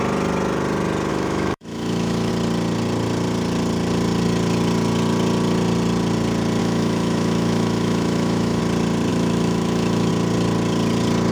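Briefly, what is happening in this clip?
A small fishing boat's engine running steadily at constant speed.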